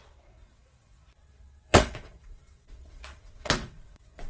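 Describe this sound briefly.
A few sharp thuds and lighter knocks on a wooden plank floor as shoes are set down and slipped on.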